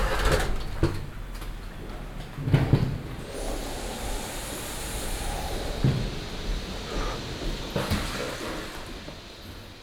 a second recording of the same elevator - now driving downwards
soundmap d - social ambiences and topographic field recordings
Wolfsburg, Germany